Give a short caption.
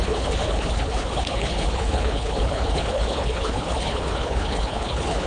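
A small stream running steadily, water trickling and pouring, with a steady low rumble underneath.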